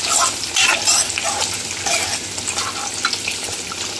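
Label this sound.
spoon and pan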